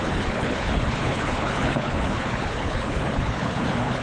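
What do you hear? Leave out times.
Rough surf and wind, with wind buffeting the microphone: a steady, loud noise of breaking waves.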